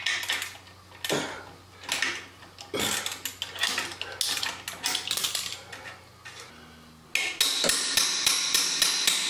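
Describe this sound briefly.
Scraping and rubbing of hands and tools on a motorcycle exhaust pipe.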